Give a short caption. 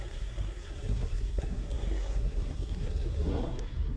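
Cyclocross bike ridden hard over rough ground, with frequent rattles and knocks from the bike and wind rumbling on the microphone.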